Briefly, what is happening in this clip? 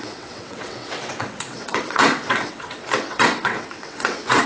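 Metal picking tools clicking and clinking inside an Auno 6+6 lever lock as they are worked in the keyhole.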